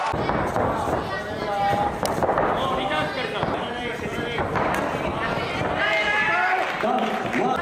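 Men's voices calling out over a kickboxing bout, with a few sharp smacks in between.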